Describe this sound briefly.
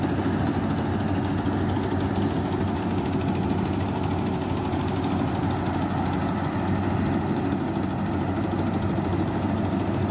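Rice combine harvester running steadily while cutting paddy, its engine humming under the clatter of the working machinery.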